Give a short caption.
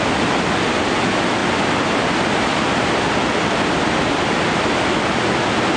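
Merced River rapids rushing at high spring snowmelt flow: a loud, steady rush of whitewater.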